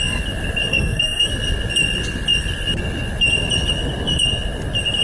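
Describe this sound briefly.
Continuous insect chorus: a steady high-pitched trill with a fainter steady tone beneath it, broken by scattered sharp clicks.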